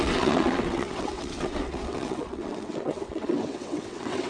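Snowboard sliding over firm, chunky snow, with wind noise on the microphone that is strongest in the first two seconds and then eases.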